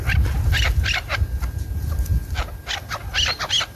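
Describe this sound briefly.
Caged chukar partridges calling.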